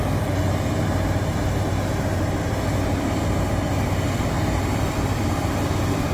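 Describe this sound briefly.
John Deere X9 1000 combine harvesting, its engine and threshing machinery running in a steady, loud drone.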